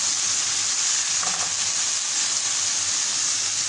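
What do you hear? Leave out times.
Diced carrot, onion and tomato sizzling in oil in a non-stick frying pan as a spatula stirs them, with a few light scrapes of the spatula on the pan.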